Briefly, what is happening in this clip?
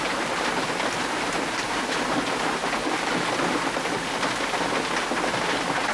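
Steady rain falling on a car's windshield: a dense, even patter dotted with many single drop ticks.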